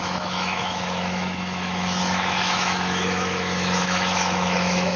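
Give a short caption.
Ford 5000 tractor's engine running at steady high revs under full load as it pulls the sled, a constant loud drone.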